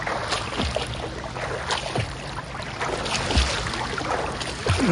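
Sea water splashing and sloshing close to the microphone as a swimmer strokes one-armed through small waves, with a low thump of water about every second and a half.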